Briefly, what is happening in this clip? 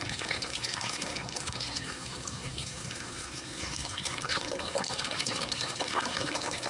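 Water running into the empty stainless-steel tank of a 10-litre ultrasonic cleaner, filling it: a steady splashing rush that starts suddenly.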